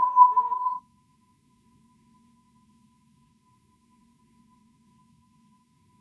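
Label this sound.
test tone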